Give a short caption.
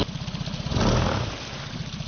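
Small outboard motor running under throttle.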